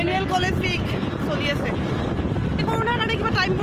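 A woman talking over steady wind and road noise while riding on the back of a moving scooter.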